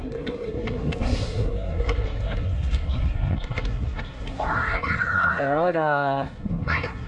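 A voice holding long wordless notes: one steady note held for about two and a half seconds near the start, then a wavering, rising-and-falling phrase about four and a half seconds in, over a steady low rumble.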